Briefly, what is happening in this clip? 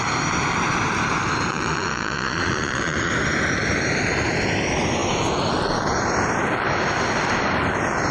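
An aircraft passing overhead.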